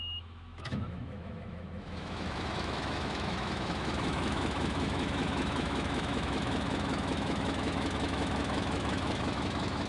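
A short high beep, then a click about half a second in, after which an engine starts and runs steadily and loudly.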